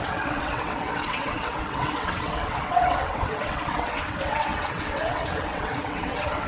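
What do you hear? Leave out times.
Heavy rain pouring steadily, splashing on a wet ledge and on leaves.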